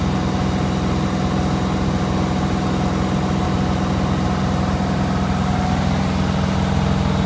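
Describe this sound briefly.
Hoover 9 kg front-loading washing machine running a spin cycle: a steady motor hum and low drone from the spinning drum.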